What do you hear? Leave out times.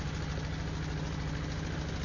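Single-cylinder diesel engine of a two-wheel walking tractor chugging steadily as it pulls a loaded passenger trailer.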